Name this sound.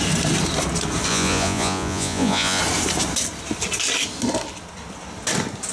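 hand tools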